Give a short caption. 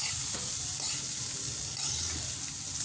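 Sago palm weevil grubs sizzling in a hot wok, with a metal spoon scraping and clicking against the pan as they are stirred.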